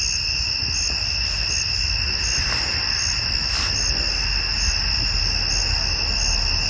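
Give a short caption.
Night chorus of crickets trilling steadily and continuously at a high pitch.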